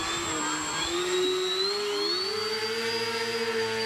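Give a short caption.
Electric DC motor spinning the propeller of a small homemade airboat, whining loudly with its pitch rising, holding and dropping again and again as the throttle is changed by remote control.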